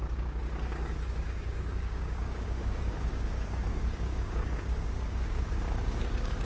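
The de Havilland Dragonfly's four-cylinder inverted Gipsy Major piston engines running steadily at low power on the ground, with an even low pulsing, growing a little louder about two and a half seconds in.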